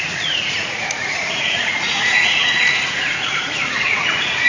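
High-pitched animal calls: repeated short chirps and squeals, several sliding downward in pitch, with longer held cries in the second half.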